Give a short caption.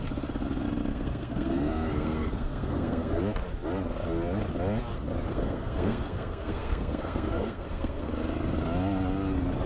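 KTM EXC 300 two-stroke enduro bike's single-cylinder engine under way, its pitch climbing and dropping over and over as the throttle is worked. Short knocks and clatter from the bike over rough ground run through it.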